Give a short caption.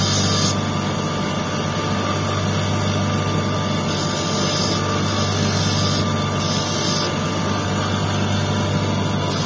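Electric motor running a spinning lapidary wheel with a steady low hum, while a quartz stone held on a dop stick is ground against the disc.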